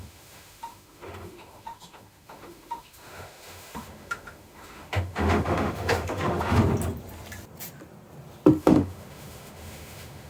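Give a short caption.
Paper towel rubbing over a desktop hard drive and other computer parts on a countertop, with a few small clicks and knocks as the parts are handled.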